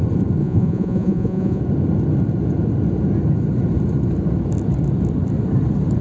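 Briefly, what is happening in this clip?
Airliner cabin noise as the plane rolls along the runway after landing: a steady, loud low rumble of the jet engines and wheels on the runway, with a few faint rattles and clicks.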